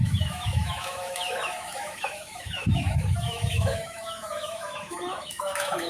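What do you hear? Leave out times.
Chickens clucking again and again, with small birds chirping and soft low thumps close to the microphone.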